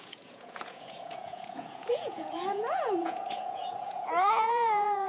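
Chickens calling: two short rising-and-falling calls midway, then a long, wavering, drawn-out call near the end.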